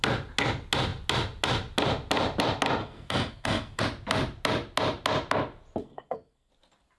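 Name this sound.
hammer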